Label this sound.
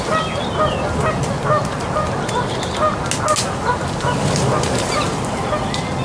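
goose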